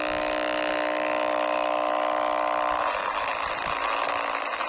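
Small DC electric motor of a homemade propeller boat running with a steady whine. About three seconds in, the whine gives way to a rougher, noisier churn.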